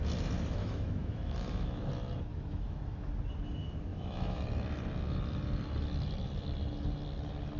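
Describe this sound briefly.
Road traffic heard from a moving bicycle: a steady low rumble of wind and road noise.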